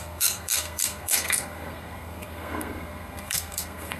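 Sharp clicks and taps from a metal Olight Baton 4 flashlight being unscrewed and its battery taken out. There are about six quick clicks in the first second and a half, then two more near the end.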